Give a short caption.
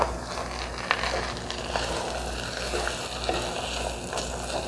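Wooden spatula stirring thick spaghetti sauce and ground beef in a metal pot: faint scraping with scattered light knocks against the pot.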